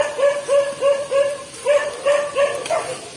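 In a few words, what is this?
animal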